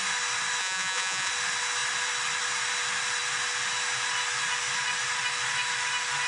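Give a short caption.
Makita trim router, working as the spindle of a CNC machine, running at full speed with a steady high whine, with a lower hum coming and going.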